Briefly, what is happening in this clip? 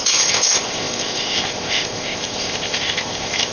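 Pancake batter frying in a buttered pan, a steady sizzle.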